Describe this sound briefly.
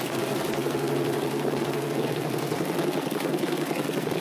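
2008 Harley-Davidson Street Glide's 96 cubic inch V-twin running on stock pipes with the baffles removed, idling steadily.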